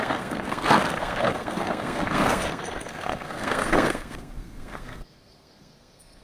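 Tent fabric rustling and flapping loudly as it is unfolded and shaken out, in uneven swishes. It cuts off suddenly about five seconds in, leaving faint insects trilling steadily.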